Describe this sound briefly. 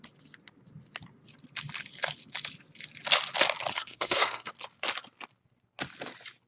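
Plastic and foil packaging of a box of trading cards being torn open and crinkled, in irregular bursts of tearing and crackling with sharp clicks between.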